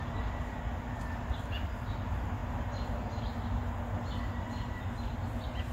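Steady low outdoor background rumble with a faint constant hum, and a few faint, short high chirps now and then.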